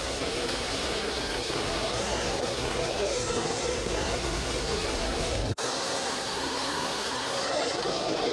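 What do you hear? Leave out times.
Hurricane Dorian's wind blowing hard in a steady, loud rush, with driven rain.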